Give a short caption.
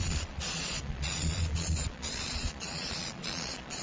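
Aerosol spray paint can hissing in many short bursts with brief gaps between them, with low rumbles underneath now and then.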